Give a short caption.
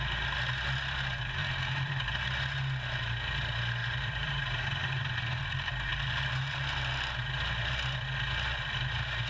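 Quarter midget race car's small single-cylinder engine running steadily, close to the microphone onboard the car, a constant drone with no big rises or falls in pitch.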